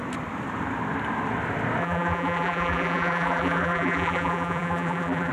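A passing vehicle: a steady rushing noise that swells to a peak about three to four seconds in, then eases a little, over a low rumble.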